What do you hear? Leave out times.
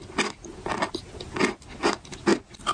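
Close-miked crunching of chalk bitten and chewed, dry chalk and chalk coated in wet paste.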